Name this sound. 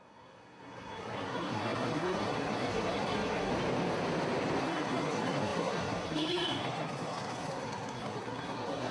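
traffic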